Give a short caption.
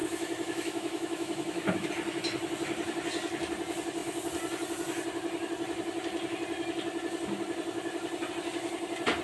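An engine idling steadily, a fast even pulsing hum, with two sharp knocks.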